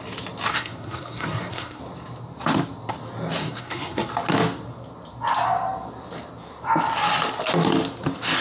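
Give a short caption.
Sticky cornstarch slime being kneaded, squeezed and pulled apart by hand, giving an irregular wet crackling and tearing.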